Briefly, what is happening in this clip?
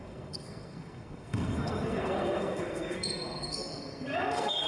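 Indoor basketball play on a wooden court: a ball bouncing with several sharp thuds, short high sneaker squeaks, and players' voices calling out, all echoing in a large sports hall.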